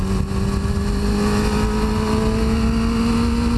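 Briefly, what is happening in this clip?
2002 Suzuki GSX-R 600's inline-four engine running under steady throttle, its pitch climbing gradually as the bike accelerates in gear, with wind rushing over the microphone.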